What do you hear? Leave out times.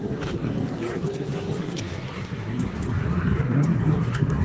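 Dogs vocalizing.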